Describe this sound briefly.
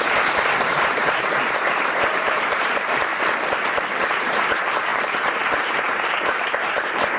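Audience applauding: clapping breaks out suddenly and goes on loud and steady.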